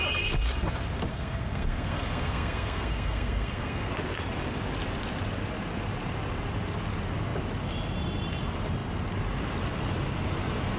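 BMW X1 car: two thumps of car doors shutting about a half and one and a half seconds in, then the engine running steadily as the car drives off.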